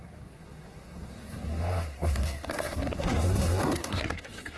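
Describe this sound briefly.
A car's tyre rolling slowly onto a soda bottle with a balloon fixed to its neck and crushing it, with the car's engine idling in a steady low hum.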